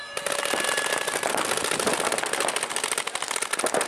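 A horn sounds for about a second, and almost at once many paintball markers open fire together in fast strings of shots that keep going without a break.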